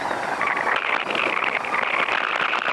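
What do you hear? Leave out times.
Car driving on a road, heard from a camera mounted on its bonnet.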